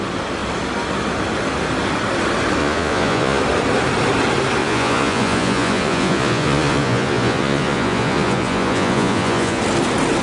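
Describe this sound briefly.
Steady rush of rain and water as a bus and cars drive through deep floodwater, their tyres throwing up spray.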